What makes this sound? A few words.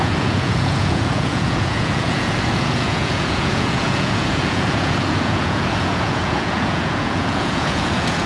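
jet airliner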